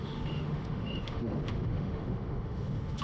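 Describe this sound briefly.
Water sloshing and trickling as a largemouth bass is lowered into the lake by hand and released.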